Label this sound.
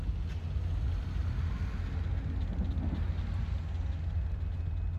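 diesel engine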